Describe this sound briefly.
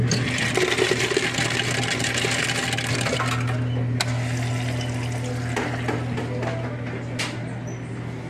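Indoor store ambience: a steady low electrical hum.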